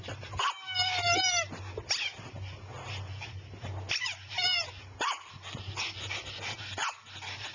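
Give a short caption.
Pomeranian whining and whimpering in short, high, wavering calls, three bouts of them, eager for a squeaky toy being kept from her, with short scraping and clicking sounds in between.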